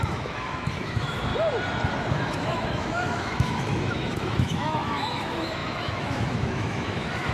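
Volleyballs being struck and bouncing in a large, echoing sports hall with many courts in play, many short hits overlapping, over a steady din of players' and spectators' voices.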